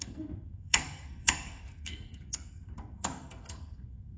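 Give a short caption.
Click-type torque wrench ratcheting, sharp irregular clicks with some quick runs, as T30 Torx valve cover screws are tightened to 85 inch-pounds.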